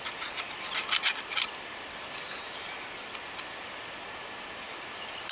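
Small plastic clicks as the eyepiece adapter is worked into the grooves of an OWL-NV N7 night vision clip-on. Near the end comes one sharp click as the twisted adapter locks into place.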